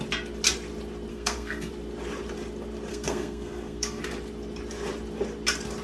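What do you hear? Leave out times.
Hands tossing diced raw beef with dry seasonings in a bowl to coat it, making irregular soft squishes and light clicks and knocks against the bowl.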